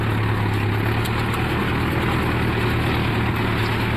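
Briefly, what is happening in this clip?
Farm tractor's diesel engine running steadily under load while pulling a tine cultivator through ploughed soil, heard close up from the driver's seat.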